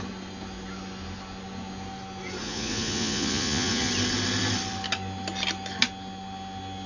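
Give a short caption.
Industrial sewing machine running with a steady motor hum.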